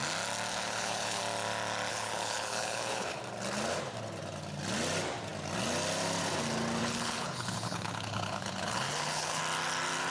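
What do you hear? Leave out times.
Motor vehicle engine running at high revs. Several times the engine pitch drops sharply and climbs straight back, as the throttle is let off and opened again.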